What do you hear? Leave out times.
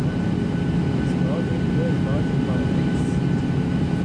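Steady cabin noise of a Boeing 737-600 heard from a window seat beside its CFM56 turbofan engine: a loud, low rush of engine and airflow with several steady whining tones above it.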